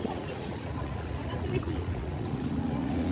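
Bicycle riding through shallow floodwater: the wheels churn and splash the water in a steady wash that grows gradually louder.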